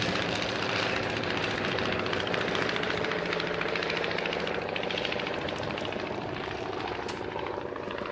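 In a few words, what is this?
aircraft engine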